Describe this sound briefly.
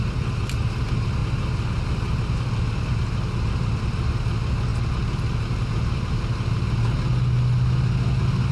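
Vehicle engine idling steadily, a low hum that swells and eases slightly.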